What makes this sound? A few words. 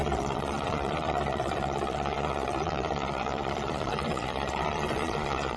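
helicopter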